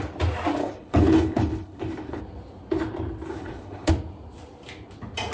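Plastic food storage containers knocking and clattering as they are moved and stacked on a kitchen cabinet shelf: a string of separate knocks, the loudest at the very start, then a few more spread through the rest.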